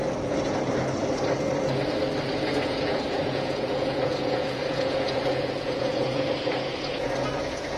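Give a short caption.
Steady heavy rain falling, an even hiss of rain on roofs and pavement, with a few faint ticks of drops here and there.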